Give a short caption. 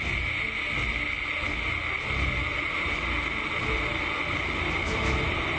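Air rushing over a small amateur research rocket in flight, picked up by its onboard camera: a steady loud rushing noise with a high whistle-like tone in it and a rumbling low end.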